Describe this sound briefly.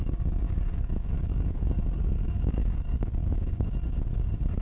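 Hurricane 2486 deck boat running underway: a steady low rumble of engine, water and wind noise.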